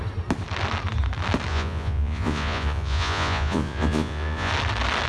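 Aerial fireworks bursting: sharp bangs roughly once a second, three in quick succession a little before the end, with hissing crackle from glittering star bursts between them.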